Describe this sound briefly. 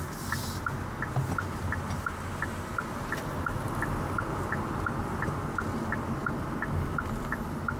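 Steady road and engine noise from a car on the move, heard inside the cabin.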